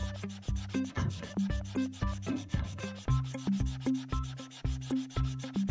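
Rhythmic scratchy rubbing strokes, like a crayon scribbling on paper, several strokes a second, with low pitched notes changing underneath.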